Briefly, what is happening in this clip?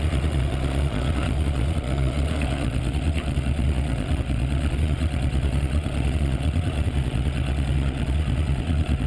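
Suzuki GSX-R750 motorcycle engine idling steadily.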